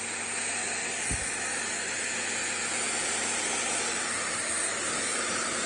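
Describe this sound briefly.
Hand-held hair dryer running steadily, a motor hum with rushing air, blowing on a puppy's wet fur.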